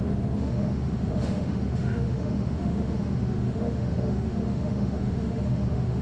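Caterpillar C13 ACERT inline-six diesel engine of a 2009 NABI 40-SFW transit bus, heard from the rear seats inside the cabin, running at a steady pitch. A faint click comes about a second in.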